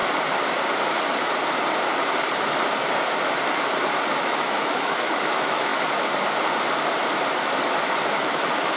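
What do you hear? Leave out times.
Steady rush of flowing water, an even noise that does not change.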